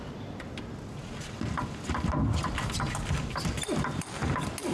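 Table tennis rally: a celluloid-type ball clicks sharply off the bats and the table in quick, irregular succession, starting about one and a half seconds in after a short stretch of quiet hall ambience.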